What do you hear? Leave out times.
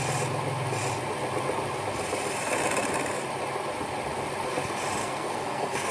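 A wood-turning chisel cutting a spinning wooden spindle on a lathe: a steady rough scraping as the shavings come off, growing harsher in short spells as the tool is worked along the piece.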